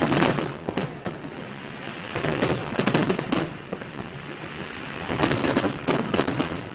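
Aerial fireworks going off in three waves of rapid bangs and crackles, a couple of seconds apart: near the start, about two and a half seconds in, and about five and a half seconds in.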